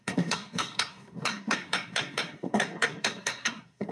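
Small hammer tapping rapidly on the joined corner of a wooden picture frame, about four light taps a second with a brief pause near the end, knocking the corner joint tight and square.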